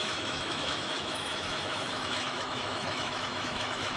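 Steady engine and road noise of a moving vehicle, an even rushing rumble with no distinct impacts.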